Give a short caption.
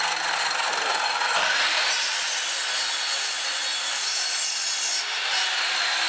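Two-stroke chainsaw cutting through a wooden log.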